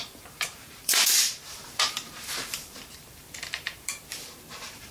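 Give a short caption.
Pneumatic brad nailer driving 1¼-inch galvanized brads into cedar picket boards.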